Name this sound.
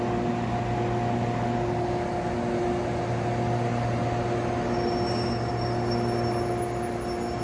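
electric locomotive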